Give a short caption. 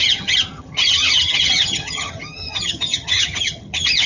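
Baby parrots (green parakeet chicks) calling with short, harsh squawks.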